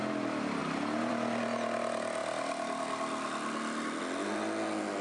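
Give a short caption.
Ferrari 360 Modena's V8 running at low speed as the car rolls away, its pitch rising and falling in two short throttle blips.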